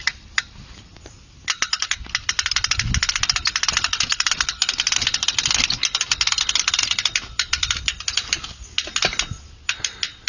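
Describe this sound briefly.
Garden parasol's hand-crank opening mechanism being wound, clicking rapidly in runs.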